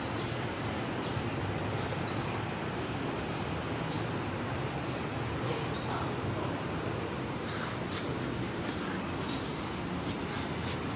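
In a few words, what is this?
bird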